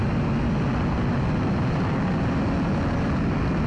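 Wind rushing over a helmet microphone at highway speed, with the BMW S1000RR's inline-four engine running steadily at cruise underneath.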